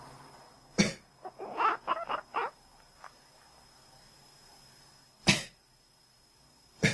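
Cat sneezing and snuffling in its sleep: a sharp sneeze about a second in followed by a run of quick short snorts, another single sneeze about five and a half seconds in, and a quick cluster of snorts near the end.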